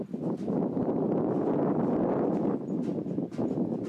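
Wind buffeting the microphone: a loud, steady rushing noise.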